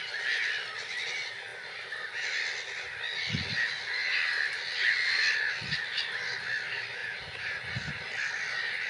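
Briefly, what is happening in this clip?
Gull colony calling: many harsh, overlapping calls in a continuous chorus, with a few low thumps.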